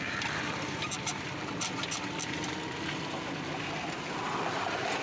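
Steady running of a moving motor vehicle: a low engine hum under a noisy rush, with a few short light clicks about one and a half to two and a half seconds in.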